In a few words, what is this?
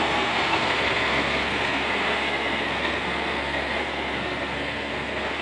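fire truck engine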